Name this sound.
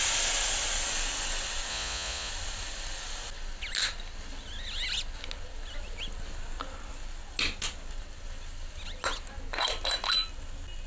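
sizzling meat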